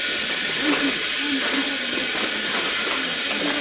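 Steady sizzling hiss of food cooking, with faint voices in the background.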